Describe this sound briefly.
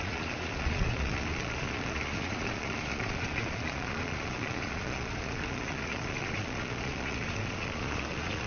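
Tomato sauce with meatballs simmering in a pan, a steady bubbling crackle, over a low steady hum.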